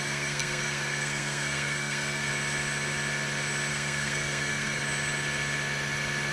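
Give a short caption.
Outboard motor of a small open boat running at a steady speed under way: a constant, even engine drone with no change in pitch.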